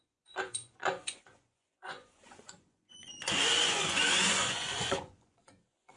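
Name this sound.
drill press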